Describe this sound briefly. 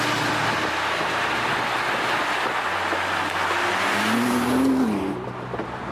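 Nissan GT-R's twin-turbo V6 and road noise as the car drives along.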